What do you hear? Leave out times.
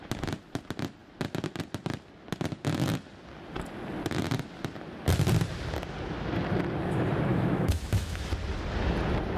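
Fireworks display.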